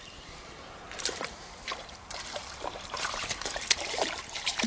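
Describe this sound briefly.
A hooked perch thrashing and splashing at the surface in shallow water at the shore.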